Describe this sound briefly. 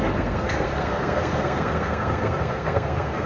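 Engines idling steadily and evenly, with no revving.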